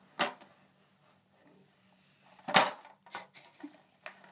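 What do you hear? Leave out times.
Plastic dog treat-puzzle disc clattering and knocking as an Airedale terrier noses and paws at its covers while sniffing for treats.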